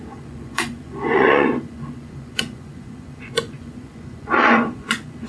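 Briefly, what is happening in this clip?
Small magnetic balls clicking as they snap together, in irregular bursts of sharp clicks with a few longer, softer rustles in between.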